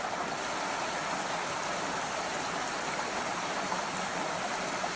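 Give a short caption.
A forest creek flowing steadily over rocks.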